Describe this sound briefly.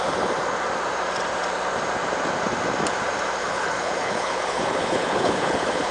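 Fishing boat's engine running steadily, with water washing against the hull.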